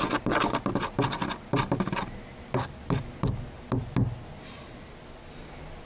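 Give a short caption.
Metal screwdriver tip tapping and scraping against the surface while stirring a drop of stop-leak sealant: runs of quick sharp clicks in several bursts, with short pauses between.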